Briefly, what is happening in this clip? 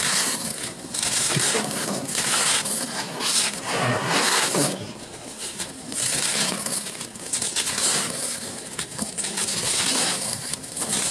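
Hands crushing and crumbling soft, sandy cement blocks: a run of irregular gritty crunches, with crumbs and grit falling back onto a pile of dry powder.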